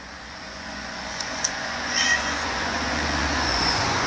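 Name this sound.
cat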